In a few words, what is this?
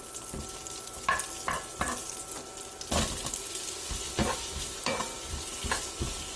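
knife chopping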